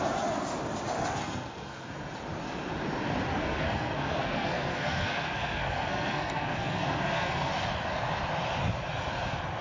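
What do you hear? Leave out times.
Jet2 Boeing 737-300's CFM56 turbofans on final approach, a steady jet roar with a high fan whine that holds, dips and climbs again as the plane draws near.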